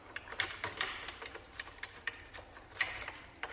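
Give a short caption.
Small hand ratchet clicking in short bursts as it loosens 12 mm bolts on a shift-fork pivot inside a manual transmission, with light clinks of the socket against the metal.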